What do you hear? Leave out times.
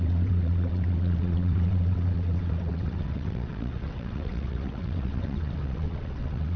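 Boat's outboard motor running at trolling speed, a steady low hum with water washing past the hull.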